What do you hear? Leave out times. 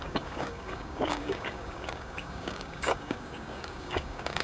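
A person chewing crunchy food close to a clip-on microphone: irregular crisp crunches and mouth clicks, sometimes several in quick succession.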